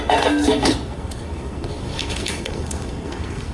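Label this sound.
pot lid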